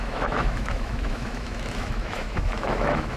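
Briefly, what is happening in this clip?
Wind buffeting the microphone over the rumble of a Mondraker Crafty Carbon RR electric mountain bike rolling down a dirt trail, with scattered sharp knocks and rattles as it hits bumps.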